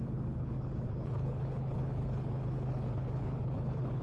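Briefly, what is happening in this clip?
Snowmobile engine running steadily at travel speed, a loud unbroken drone heard from the cargo sled it is towing.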